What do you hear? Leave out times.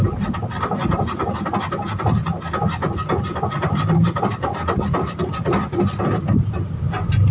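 Quick, uneven clicking and rubbing from hands and tools working at an engine's cooling fan and pulleys, over a low rumble.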